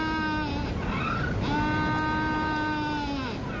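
Galapagos penguin's braying call, a lonesome, painful call in two long, steady, buzzy notes with a short break between them, played from a field recording with a background hiss.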